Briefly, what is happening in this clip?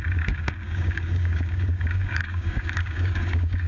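Steady low rumble of wind and riding vibration picked up by a GoPro Hero 2 on a bicycle's seat post as the bike rolls along a paved path, with a fainter hiss above it.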